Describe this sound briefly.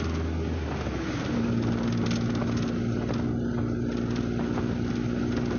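Car engine and road noise heard from inside the moving vehicle.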